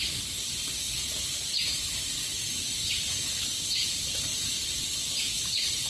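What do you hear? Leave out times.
Forest insects making a steady high hiss.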